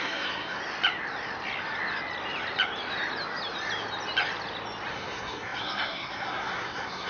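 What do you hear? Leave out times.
Small birds singing and calling in a chorus of quick chirps and short trills.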